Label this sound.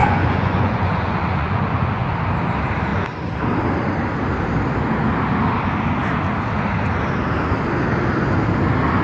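dog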